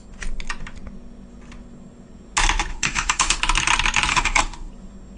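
Typing on a computer keyboard: a few scattered keystrokes, a short pause, then a quick run of keystrokes from about two and a half seconds in, and a few more near the end.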